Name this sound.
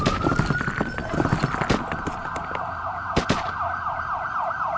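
siren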